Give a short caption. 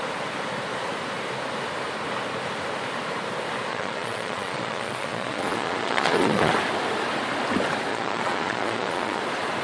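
Waterfall water rushing in a steady roar.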